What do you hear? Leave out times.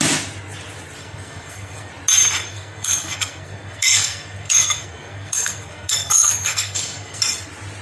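A metal spoon scraping and clinking against a bowl as a thick topping is scraped out of it: about a dozen short, irregular taps and scrapes over a low steady hum.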